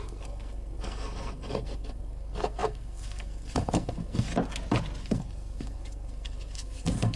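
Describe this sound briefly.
Thick polybond bonding putty being worked by hand: a stick and putty knife scrape, squish and tap as it is mixed on cardboard.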